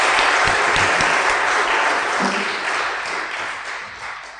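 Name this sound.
applause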